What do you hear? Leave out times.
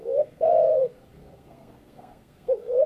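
Spotted dove (tekukur) cooing.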